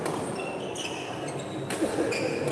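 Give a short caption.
Badminton rally: sharp racket strikes on the shuttlecock and players' shoes squeaking on the court floor, over a steady murmur of crowd noise.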